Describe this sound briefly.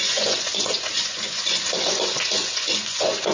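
Sliced sausage and onion sizzling in a large metal wok as they are stir-fried. A metal spatula scrapes and knocks irregularly against the wok over a steady frying hiss.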